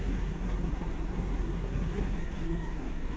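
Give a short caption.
Steady engine drone of a heavy road vehicle cruising at highway speed, with continuous tyre and road noise, heard from inside the vehicle.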